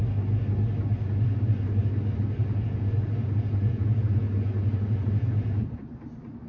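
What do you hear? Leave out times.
Samsung front-loading washing machine turning its drum, the motor running with a steady hum.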